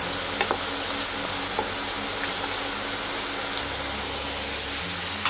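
Chopped onions sizzling as they fry in ghee in a pan, stirred with a wooden spatula, with a few light scrapes and taps of the spatula.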